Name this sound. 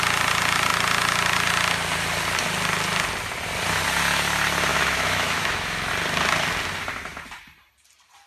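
reciprocating saw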